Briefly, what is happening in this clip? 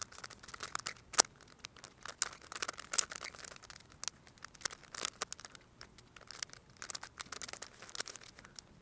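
A plastic Megaminx puzzle being turned by hand: its faces are twisted in a quick, irregular run of clicks and scraping.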